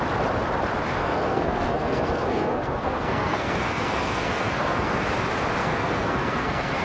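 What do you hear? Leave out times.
Loud, steady wind noise on a microphone fixed to the wing of a hang glider in flight: the rush of air over the mic at flying speed.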